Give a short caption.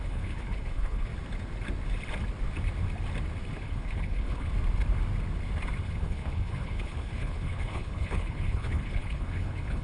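Water washing and lapping along the hull of a small El Toro sailing dinghy under sail, a steady hiss with faint splashes, over a low rumble of wind on the microphone.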